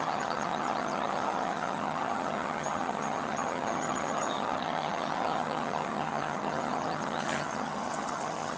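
Steady rumble of idling vehicle engines, with a few faint high chirps about halfway through.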